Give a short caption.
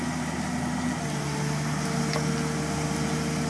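Komatsu PC200 excavator's diesel engine running with a steady drone while its rotary screening bucket turns and sifts soil.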